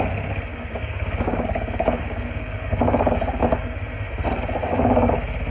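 Electric hand mixer running, its beaters working through butter and sweetener in a bowl. The steady motor buzz swells and eases every second or so.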